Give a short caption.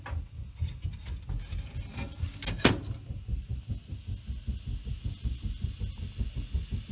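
Kuzine cook stove with its fire lit and kettles heating on top: a steady low throbbing rumble with a faint hiss.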